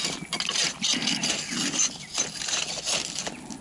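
A spoon clicking and scraping against a camp cooking pot during a meal, in faint, irregular light strokes.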